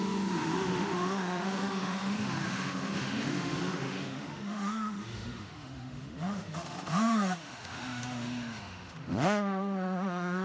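Suzuki RM144 two-stroke motocross bike engine running hard: a steady high drone at first, then quick rises and drops in pitch as the throttle is blipped from about six seconds in, and one long rising rev near the end.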